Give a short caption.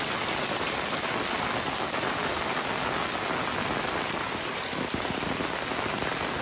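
Heavy rain pouring steadily onto puddled ground, leaves and a tiled roof: a dense, even hiss of rain with no letup.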